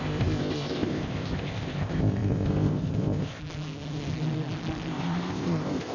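Swarm of wild honeybees, stirred up by smoke, buzzing around their open hanging comb in a loud, steady drone close to the microphone.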